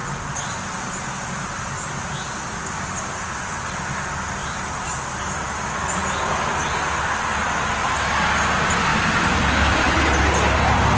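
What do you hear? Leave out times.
Steady, high-pitched chorus of insects such as crickets.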